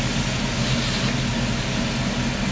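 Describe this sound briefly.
Stir-frying in a wok on a gas stove: food sizzling.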